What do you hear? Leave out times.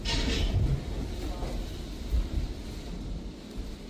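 Hurricane-force wind buffeting the house and the microphone: a heavy low rumble that swells in gusts.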